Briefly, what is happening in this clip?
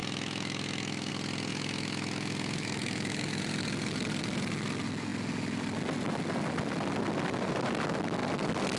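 Harley-Davidson Fat Boy's V-twin engine running at a steady cruise alongside the car.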